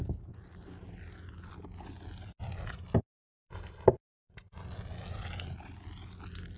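Dough being worked on a wooden board: a wooden rolling pin rolling and scraping over pastry, then short separate bursts of handling sound cut off abruptly, with a sharp knock on the board about four seconds in.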